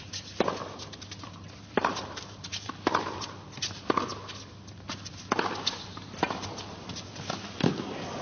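Tennis rally on a hard court: racquets strike the ball in turn, about seven sharp pops roughly a second and a quarter apart, with players' shoes scuffing and squeaking between shots.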